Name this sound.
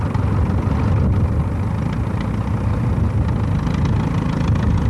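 tractor engine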